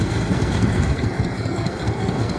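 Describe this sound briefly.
Diesel engines of a Komatsu mini excavator and a three-wheeled công nông farm truck running steadily while the excavator loads sand into the truck's bed.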